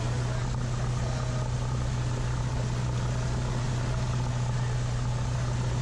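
Cessna 172's piston engine and propeller running at a steady speed, heard from inside the cockpit: an even, low drone with no change in pitch.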